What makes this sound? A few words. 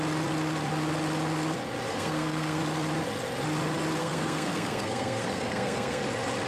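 metal lathe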